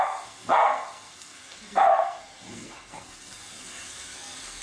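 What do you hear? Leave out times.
Cavalier King Charles spaniel barking at a toy train, in short sharp barks, some single and some in quick runs of two to four.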